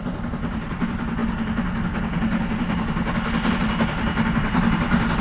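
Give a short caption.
Steam train approaching on the railway, its running sound growing steadily louder.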